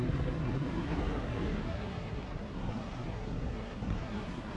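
Sea surf breaking and washing on a sandy beach at high tide, with strong wind buffeting the microphone, making a steady rushing noise.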